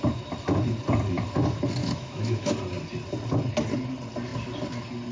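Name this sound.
kitchen handling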